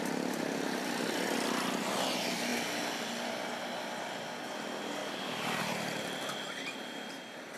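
Motorbike traffic passing along the street, with two bikes going by about one and a half and five and a half seconds in.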